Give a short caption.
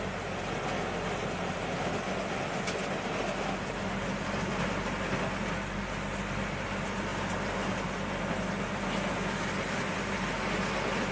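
A vehicle's engine running with a steady low hum under a continuous rush of heavy rain and water, heard from inside the cab while driving through a flooded road.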